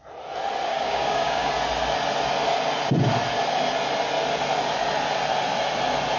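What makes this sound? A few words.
hair dryer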